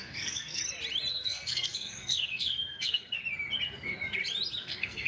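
Oriental magpie-robin (kacer) singing: a fast, unbroken run of varied whistled and chattering notes with quick up-and-down pitch glides.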